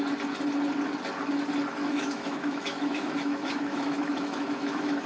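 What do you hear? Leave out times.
A small motor or pump humming steadily at one low pitch, with fine irregular crackling over it.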